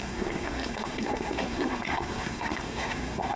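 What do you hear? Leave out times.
A person chewing a mouthful of creamy pasta, with many short mouth clicks and smacks at irregular intervals.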